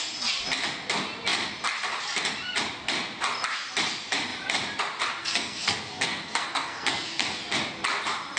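Bamboo poles struck together and knocked on a wooden stage floor in a steady, fast rhythm of hollow wooden knocks, the beat of a Philippine bamboo-pole dance.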